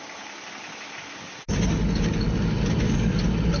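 A faint outdoor hush, cut off abruptly about two seconds in by loud, steady engine and road noise heard from inside the cab of a Toyota LandCruiser 60 Series driving along a gravel track.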